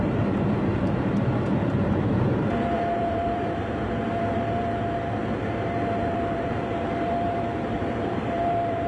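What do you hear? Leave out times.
Steady roar of jet engines and airflow heard inside a jet's cockpit.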